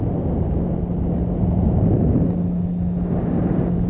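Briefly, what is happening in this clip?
Paramotor trike's engine and caged propeller running at a steady pitch in flight, with heavy wind buffeting on the microphone.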